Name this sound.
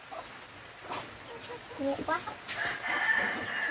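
rooster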